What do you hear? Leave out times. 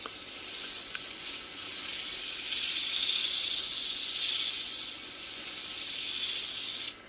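Abrasive paper pressed against a yew vase spinning on a wood lathe, giving a steady sanding hiss over the lathe's faint hum.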